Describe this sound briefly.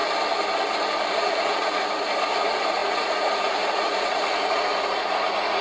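Steady, unbroken static hiss at a fairly high level.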